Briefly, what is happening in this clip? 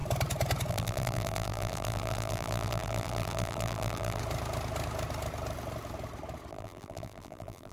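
Gardner 6LXB six-cylinder diesel engine running steadily.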